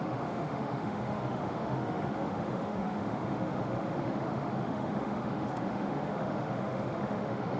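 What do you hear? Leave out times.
Steady rumbling background noise of a large indoor hall.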